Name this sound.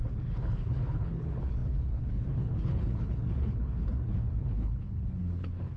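car engine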